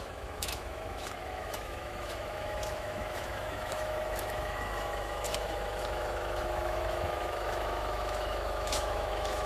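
Kia Sportage's engine idling steadily, growing gradually louder, with occasional sharp clicks.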